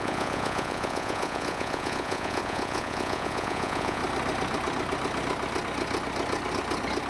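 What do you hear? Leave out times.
Old crawler bulldozer's engine running steadily as the machine pushes a timber pole upright with a boom on its blade.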